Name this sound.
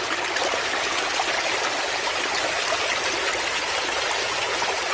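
hiss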